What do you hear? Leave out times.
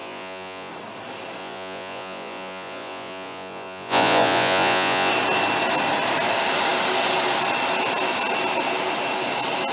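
Jet aircraft engines running with a steady high-pitched whine over a rushing noise.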